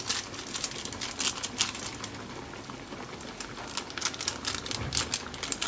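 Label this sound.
dried shrimp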